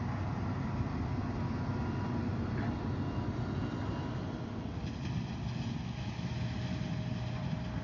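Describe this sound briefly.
John Deere combine harvester running while harvesting grain maize: a steady, loud mechanical drone with a thin whine above it and occasional crackling.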